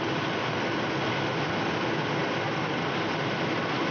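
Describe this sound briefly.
Steady cabin noise of a Boeing 737-800 in the climb after takeoff: the CFM56-7B turbofan engines and rushing air, heard from inside the cabin by the wing, with a faint steady high whine running through it.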